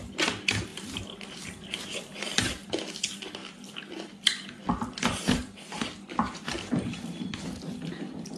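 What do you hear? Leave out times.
Close-up eating sounds: snail shells and fingers clicking and clinking irregularly against a steel plate while rice is mixed by hand, with chewing, over a steady low hum.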